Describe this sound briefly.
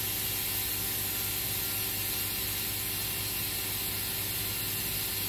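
OKK HM6300S horizontal machining center's 50-taper spindle running at a steady speed: an even mechanical hum with several constant tones and a steady high hiss over it.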